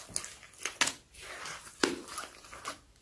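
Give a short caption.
Slime mixed with foam beads being kneaded and squeezed by hand: irregular sticky crackles, squelches and pops.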